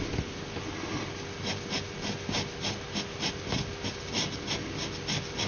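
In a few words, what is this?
pen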